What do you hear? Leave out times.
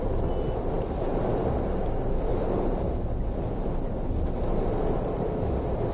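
Steady rushing noise of floodwater churning around a vehicle moving through a flooded street, mixed with heavy monsoon rain and wind.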